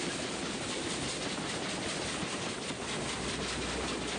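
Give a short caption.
Norfolk and Western 611, a 4-8-4 steam locomotive, and its train of passenger coaches rolling past at close range, wheels clacking steadily over the rail joints.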